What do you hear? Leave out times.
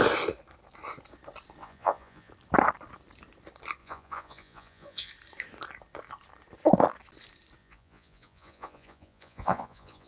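Close-miked sounds of a person eating rice and curry by hand: fingers mixing and squeezing rice on the plate, with chewing and mouth noises coming in scattered, irregular bursts.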